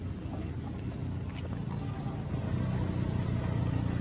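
Steady low engine-like drone, growing slightly louder in the second half.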